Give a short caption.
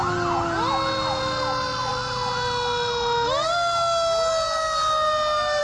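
Several fire truck sirens sounding at once as the trucks drive past.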